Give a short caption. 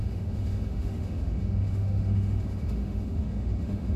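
Intercity bus heard from inside the passenger cabin while cruising: a steady low drone of engine and road noise.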